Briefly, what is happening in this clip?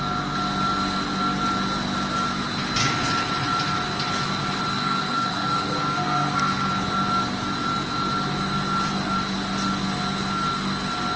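PVC spike-back anti-slip mat production line running: extruder and roller drive motors giving a steady hum with a constant high whine.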